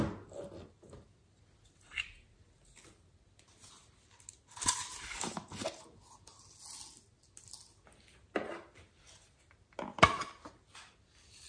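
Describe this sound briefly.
Small plastic toy containers being handled, tapped and clicked, their glitter and bead contents shaken out into a glass dish. Scattered clicks and taps, with several stretches of rattling and pouring.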